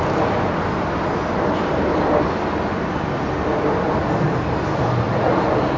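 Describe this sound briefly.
New York City Subway trains on an elevated steel structure.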